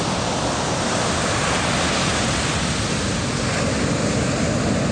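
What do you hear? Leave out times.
Ocean surf breaking and washing up a sandy beach in a steady rush of water.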